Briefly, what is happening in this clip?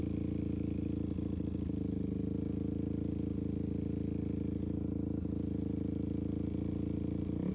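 Dirt bike engine idling steadily.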